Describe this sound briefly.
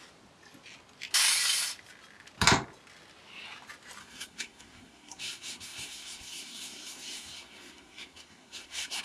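A cloth rubbing and scrubbing on the copper contact plates of a laptop heatsink, wiping off old thermal paste with isopropyl alcohol.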